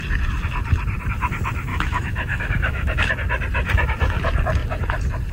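A dog panting in quick, steady breaths.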